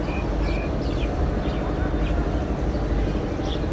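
Outdoor city ambience: a steady low rumble of distant road traffic, with birds giving scattered short, high chirps over it.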